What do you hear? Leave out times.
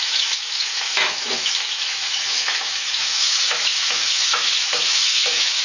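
Chopped onions hitting hot oil in a round-bottomed metal pot: a loud, steady sizzle that starts suddenly as they go in. Scattered light knocks and scrapes come from a wooden spatula stirring the onions against the pot.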